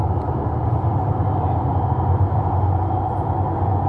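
Steady running noise heard from inside a moving vehicle: an even low rumble with a constant mid-pitched hum, no change in speed.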